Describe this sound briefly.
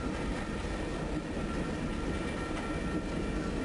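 Empty coal cars of a freight train rolling past: a steady rumble and rattle of steel wheels on the rails, with a thin, steady high ringing over it.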